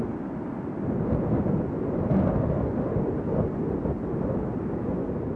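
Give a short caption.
A low, continuous rumble, steady with small swells.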